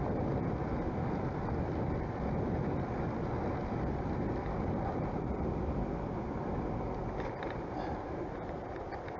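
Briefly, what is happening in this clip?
Wind rushing over the microphone of a camera on a moving bicycle.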